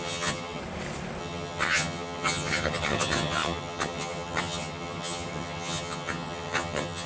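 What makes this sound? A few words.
plastic cover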